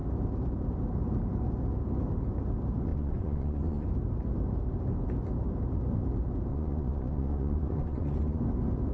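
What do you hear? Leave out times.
Car running steadily up a mountain road, heard from its dashcam inside the car: a constant low rumble of engine and tyre noise.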